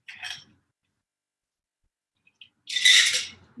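Cocktail shaker and glassware handled as a cocktail is strained into a highball glass: a short rattle about a third of a second in, near silence, then a louder, longer rattle about three seconds in.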